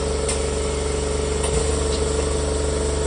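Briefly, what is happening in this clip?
Small gas soldering torch burning with a steady hiss as it heats a sterling silver heart cufflink for soldering, with a few light clicks of steel tweezers against the work.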